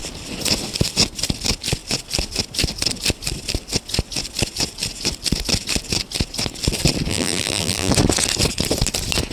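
Footsteps on a hard, polished floor mixed with rapid clicking and rattling from someone walking, growing louder and busier near the end.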